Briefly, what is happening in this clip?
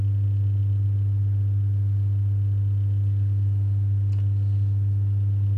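A loud, steady low hum that never changes.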